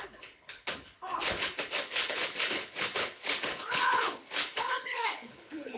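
Boys' wordless vocal exclamations, with two rising-and-falling calls in the second half, after a stretch of rapid clattering.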